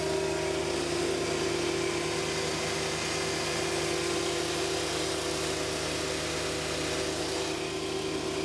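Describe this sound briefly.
Kubota D1105 three-cylinder diesel engine of a Jacobsen LF1880 fairway mower running steadily.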